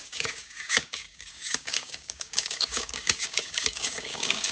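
Foil wrapper of a Pokémon booster pack crinkling and tearing as it is opened: a quick run of sharp, irregular crackles.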